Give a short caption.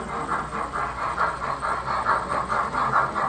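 Three-rail model train running on metal track: a steady rolling rumble and clatter of wheels and electric motor.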